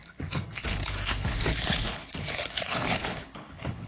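Crinkling and rustling of a trading card pack and its cards being handled, a dense run of quick rustles and clicks that is busiest through the middle.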